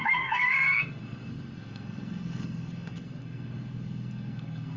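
A talking flashcard reader toy plays a recorded monkey call through its small speaker. The call is loud, wavering and pitched, and lasts about a second. A low steady hum follows.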